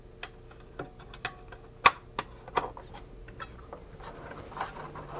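Scattered light clicks and taps of thin sheet-metal shield covers being lifted off a radio transceiver's circuit boards and handled, with a screwdriver against the chassis. One sharper click comes about one and a half seconds in.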